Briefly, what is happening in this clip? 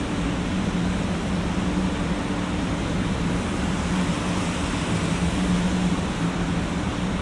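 500 Series Shinkansen train running out along the platform track.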